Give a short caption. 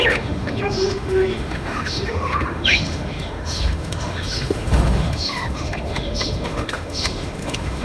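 A flock of budgerigars chirping and chattering, many short calls overlapping.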